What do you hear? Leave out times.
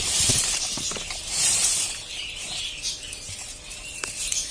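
Rustling and crackling of orchid leaves and dry roots as hands part a potted dancing-orchid clump to pull off a plantlet, with a few small sharp snaps.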